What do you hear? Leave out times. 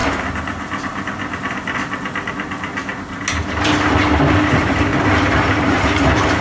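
Bendix 7128 washing machine turning its drum to tumble the load, the motor humming steadily with light clicks and knocks.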